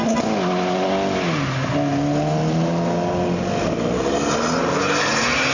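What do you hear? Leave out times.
Car engine being revved hard over and over, the revs climbing and dropping back many times.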